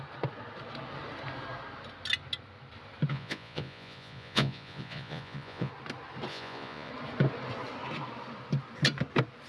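Plastic evaporator fan cover being pushed and worked back into place in a refrigerator's freezer compartment: irregular plastic knocks and clicks with soft scraping between them.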